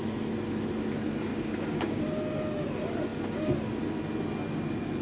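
Steady mechanical hum of a Miyano ABX-51TH2 CNC lathe under power, with two sharp clicks about two seconds and three and a half seconds in.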